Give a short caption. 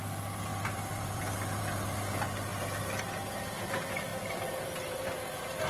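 A large farm tractor's diesel engine running steadily under load as it pulls a power-harrow seed drill, with rattling and clatter from the drill working the soil.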